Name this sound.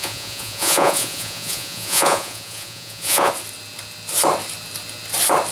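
knife chopping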